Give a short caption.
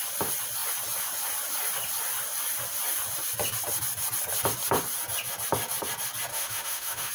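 Green scouring pad of a kitchen sponge scrubbing the bottom of an aluminium pan coated with aluminium-cleaning paste: a steady rasping rub, with a few light knocks of the pan.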